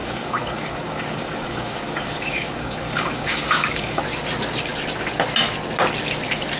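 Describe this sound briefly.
Thin stream of tap water running steadily and splashing onto a split sardine held under it and onto a wooden cutting board as the fish's belly is rinsed out.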